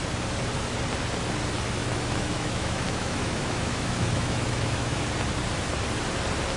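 Steady hiss with a faint low hum, the background noise of an old film or analog tape recording.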